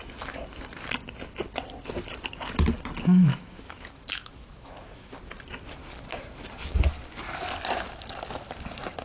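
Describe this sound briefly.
Close-miked eating.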